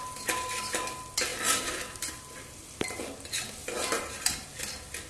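Metal spatula scraping and clinking repeatedly against the base of a small pressure cooker, with a sharp clink about three seconds in. Under it, minced ginger and garlic sizzle as they fry in butter.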